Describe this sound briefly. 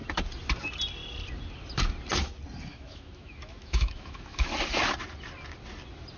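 Pneumatic coil roofing nailer firing nails through asphalt shingles and step flashing.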